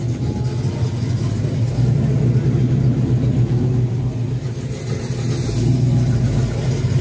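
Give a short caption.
A silver 1980s Chevrolet Monte Carlo's engine idling loudly and steadily with a low exhaust note.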